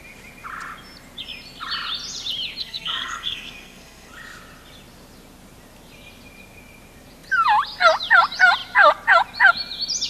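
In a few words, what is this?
turkey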